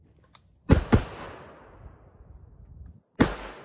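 Three shots from an AR-15-style rifle: a quick pair about a quarter second apart, then a single shot about two seconds later. Each shot leaves a long fading echo.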